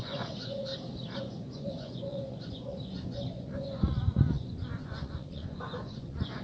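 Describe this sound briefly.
An animal calling in the background.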